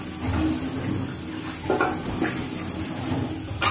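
Pork and carrots sizzling steadily in an aluminium wok, with a metal spatula scraping the pan a few times; near the end a sharp clank as the aluminium lid is set on the wok.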